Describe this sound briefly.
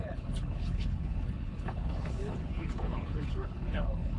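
Steady low rumble of a charter fishing boat under way, its engine running with wind on the microphone, overlaid by scattered clicks and knocks of tackle being handled and faint, indistinct voices.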